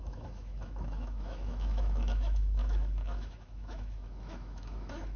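Small screwdriver driving a tiny screw into a scale-model part from underneath: faint scratching and light ticks over a faint low hum.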